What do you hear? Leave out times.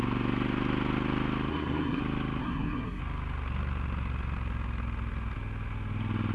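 Yamaha XT1200Z Super Ténéré's parallel-twin engine through a LeoVince slip-on exhaust with its dB-killer fitted, heard close to the exhaust while the bike climbs a twisty pass. The engine note rises again and again as the rider accelerates, with sharp breaks and drops where he changes gear or eases off. Wind rush runs underneath.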